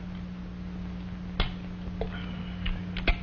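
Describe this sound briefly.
Card play at a kitchen table.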